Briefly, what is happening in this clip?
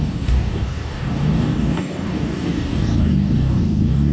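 Toyota FJ Cruiser's 4.0-litre V6 engine working at low speed over rough off-road ground, the revs rising and falling with the throttle.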